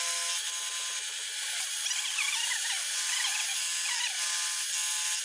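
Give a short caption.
Vertical milling machine with an end mill cutting into a metal blank, rough-milling the seat of a camshaft bearing cap.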